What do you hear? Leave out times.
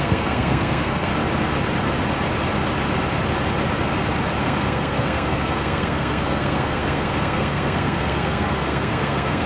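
Heavy engine idling steadily, an even low sound that does not change.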